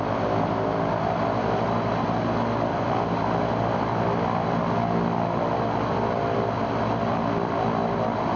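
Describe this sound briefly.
Il-14's right Shvetsov ASh-82T radial piston engine and propeller running at a steady speed in a ground run-up, testing the engine after its oil cooler was replaced.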